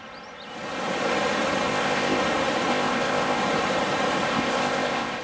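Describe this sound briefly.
Fast, swollen river rushing over rocks.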